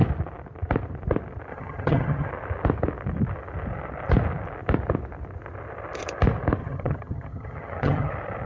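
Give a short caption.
Aerial firework shells bursting.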